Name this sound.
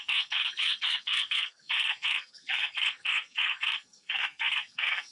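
bulbul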